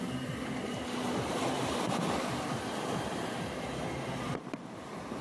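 Aerial firework shells bursting over the sea: a pair of bangs about two seconds in, then a louder, sharper pair a little after four and a half seconds. Steady surf washes on the beach underneath.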